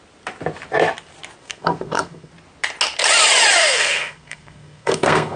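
Metal clinks of a gear puller being fitted over a Model T transmission gear, then a corded power tool, an impact wrench, runs briefly on the puller's screw about two and a half seconds in and spins down with a falling whine as the puller slips off the gear. A loud metal clank follows.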